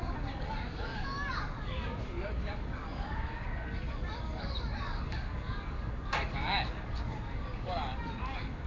伊通公園, Taipei City - Kids and parents
Kids play area, Holiday in the Park, Sitting in the park, Traffic Sound, Birds sound
Please turn up the volume a little. Binaural recordings, Sony PCM D100+ Soundman OKM II
Zhongshan District, Taipei City, Taiwan, 4 April